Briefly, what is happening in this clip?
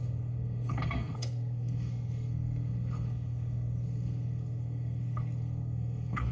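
A plastic spoon knocking and scraping against a glass bowl as boiled potato chunks are tossed.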